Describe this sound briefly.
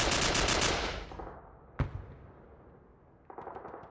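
Bursts of automatic gunfire.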